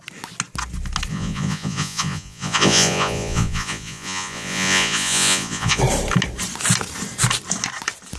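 Close handling noise: rubbing and scraping with irregular light clicks as a hand works a bolt into an engine-mounted valve by hand.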